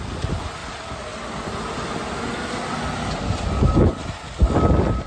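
Mercedes Actros 2551 tractor unit's diesel engine running, with a reversing alarm starting to beep in short beeps about two-thirds of the way through. A few short, loud rushes of noise stand out over the engine near the end.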